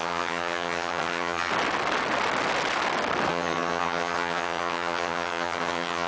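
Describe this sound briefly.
Steady rush of tyre and wind noise from a car driving at highway speed, heard from inside the car, with no engine note standing out.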